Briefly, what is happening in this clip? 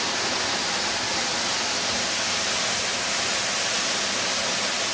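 Steady rush of water tumbling over boulders in a rocky stream, an even hiss that does not change.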